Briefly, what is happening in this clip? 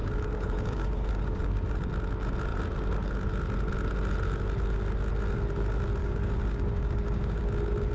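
Yamaha Zuma 125 scooter's single-cylinder four-stroke engine running under way, with wind rumble on the microphone.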